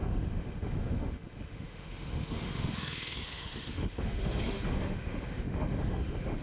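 Wind buffeting the microphone at the open window of a moving car, over the low rumble of the car's road and engine noise. About two seconds in, a louder hiss rises for a second or two.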